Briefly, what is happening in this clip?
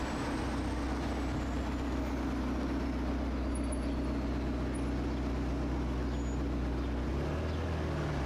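City street traffic.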